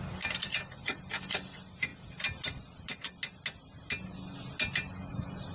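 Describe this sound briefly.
Ratchet wrench clicking in quick irregular runs while a nut is run down on a new lower control arm.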